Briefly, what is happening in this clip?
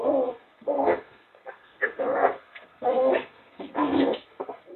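Two-month-old pinscher puppy growling and whimpering in play, in a run of short bursts.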